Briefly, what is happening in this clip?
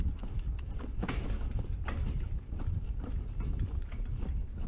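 Pony in harness trotting with a light two-wheeled cart over a grass track: hoofbeats under a steady low rumble from the wheels, with frequent clicks and knocks from the cart and harness.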